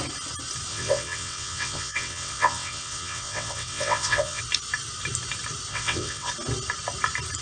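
A thin stream of water from a tap running into a sink: a steady splashing with many small, irregular drip ticks.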